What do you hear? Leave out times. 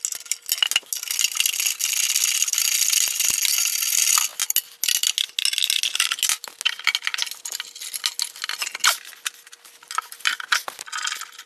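Small metal clicks, clinks and rattles of hand tools, screws and wires being worked inside a sheet-metal electrical box on an old lathe, with bouts of scraping and rustling.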